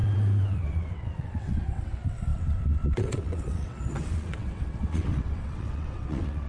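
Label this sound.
garbage truck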